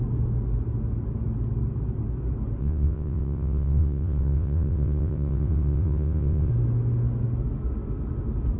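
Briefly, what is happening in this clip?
Mazda RX-8's twin-rotor rotary engine and road rumble inside the cabin while driving, the engine note stepping down and back up in pitch several times as it goes through gear changes.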